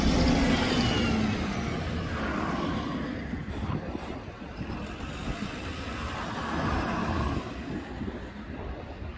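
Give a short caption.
City transit bus approaching along a street and passing close by.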